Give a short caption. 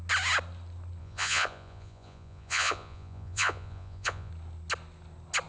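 Palomino Quarter Horse stallion trotting on a lunge line.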